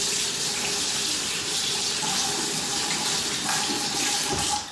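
Kitchen faucet running into the sink in a steady hiss, shut off shortly before the end.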